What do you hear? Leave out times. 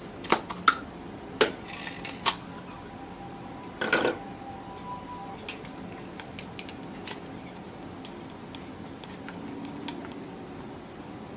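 Irregular clinks and taps of a utensil against a small glass bowl as raw egg yolks are beaten.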